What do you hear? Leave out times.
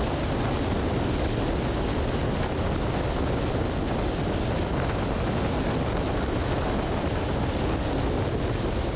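Steady rush of wind and road noise from an SUV driving at speed, with wind buffeting the microphone.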